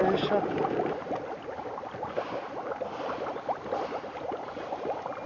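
Dry ice bubbling vigorously in a bowl of warm water: a dense, irregular crackle of gas bubbles bursting at the surface.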